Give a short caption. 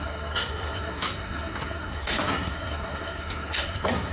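Heavy steel bank safe being levered along wooden planks with long iron pry bars: about eight irregular sharp knocks and clanks of iron on wood and steel, over a steady low rumble.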